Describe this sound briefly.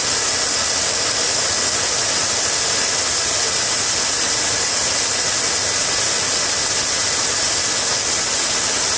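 Turbocharger-based DIY gas turbine jet engine running at speed: a loud, steady rushing hiss with a high whine.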